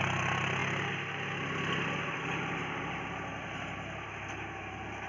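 Diesel engine of a John Deere tractor running steadily under load as it pulls a tillage implement through the field. It fades gradually as the tractor moves away.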